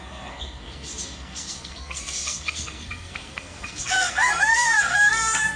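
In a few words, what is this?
rooster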